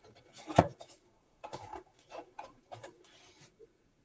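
Corrugated plastic board being handled and folded: one sharp tap about a second in, then a string of fainter clicks and rustles as the sheet is moved.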